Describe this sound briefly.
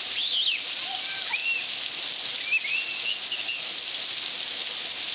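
Heavy rain pouring steadily onto pavement, with a few short, high-pitched squeals from children over it.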